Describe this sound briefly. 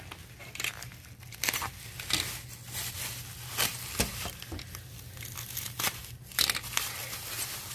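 Plastic bubble wrap crinkling and rustling in irregular crackles as a wrapped metal ornament is pulled from a box and unwrapped by hand.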